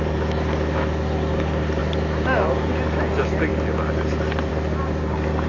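A steady low hum with even overtones, unchanging throughout, like a machine or engine running, with brief snatches of people's voices about two and a half seconds in.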